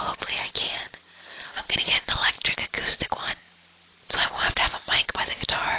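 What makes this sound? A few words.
whisper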